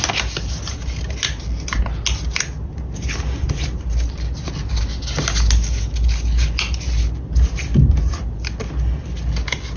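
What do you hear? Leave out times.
A sheet of origami paper being folded and creased by hand: soft rustling and crinkling, with scattered sharp clicks.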